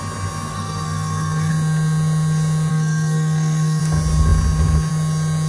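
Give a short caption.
Stepper motors of a small CNC machine whining at a steady pitch while the axes move, with the pitch changing several times and a couple of low thumps.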